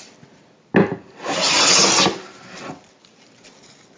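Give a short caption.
Hand plane strokes on wood: a sharp knock as the plane meets the board.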